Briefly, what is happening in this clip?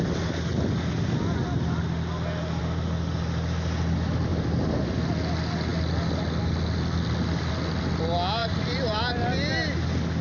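Boat engine running at a steady speed, a constant low hum, with water rushing and splashing along the bow.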